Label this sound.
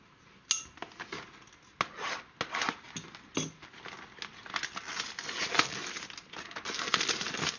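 plastic wrap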